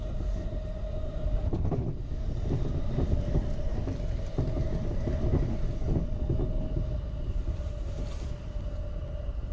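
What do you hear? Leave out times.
Electric commuter train running at speed, heard from an unused cab at the coupling between two units: a continuous rumble of wheels on rail with a steady whine.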